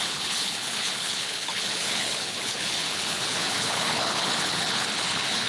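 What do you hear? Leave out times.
A steady rush of water noise with a few faint ticks scattered through it.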